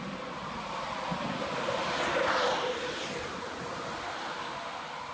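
InterCity 225 train (Mark 4 coaches and Driving Van Trailer) rolling out of a station: a continuous rush of wheel and rail noise over a steady hum. It swells to its loudest about two and a half seconds in, then slowly fades as the train draws away.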